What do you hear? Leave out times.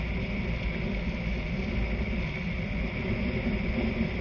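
Drift trike rolling fast downhill on asphalt: a steady rush of wind on the camera microphone mixed with the rumble of its wheels on the road.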